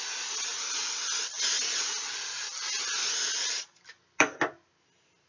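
Aerosol hairspray can spraying in one long hiss of nearly four seconds, dipping briefly twice, followed by two sharp knocks close together.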